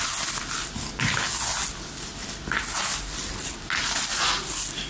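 Hands pressing and folding risen yeast dough in a plastic bowl to knock the air out of it: soft sticky squishing and tearing sounds, a handful of them about a second apart.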